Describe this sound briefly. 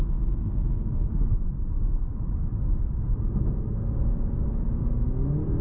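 Inside the cabin of a 2022 Alfa Romeo Giulia Veloce with its 2.0-litre turbocharged four-cylinder engine, driving at motorway speed: a steady deep rumble of engine and road noise.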